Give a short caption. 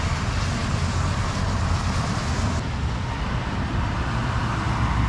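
Freeway traffic on rain-soaked pavement: a steady hiss of tyres on wet road with engine rumble underneath, changing abruptly a few times where the footage is cut.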